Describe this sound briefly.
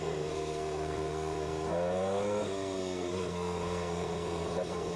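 Kawasaki KLX300R's single-cylinder four-stroke engine running under the rider. It pulls up through the revs with a pitch dip at each gear change and holds steady at cruising speed between.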